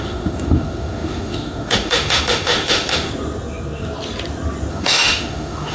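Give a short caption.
Measuring spoons and cutlery clinking on a counter: a quick run of light clinks.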